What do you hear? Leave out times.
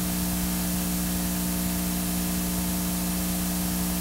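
Steady electrical hum with a few constant low tones and an even hiss, unchanging throughout. It is the blank audio of a silent home movie, which carries no recorded sound of its own.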